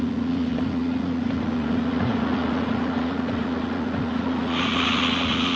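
A steady low machine hum with noise over it. About four and a half seconds in, a loud hiss joins it.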